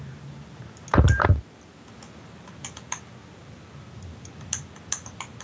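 Scattered clicks of a computer keyboard and mouse as cards are picked in the game, with one loud thump a little over a second in.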